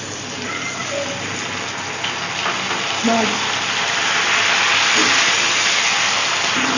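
Chopped tomatoes hitting hot oil with browning onions in a kadhai and sizzling as a steel ladle stirs them in. The sizzle starts as they go in and swells over the next few seconds.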